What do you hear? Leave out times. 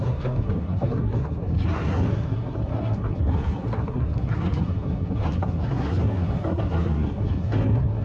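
Small boat's outboard motor running steadily at low revs, with wind buffeting the microphone.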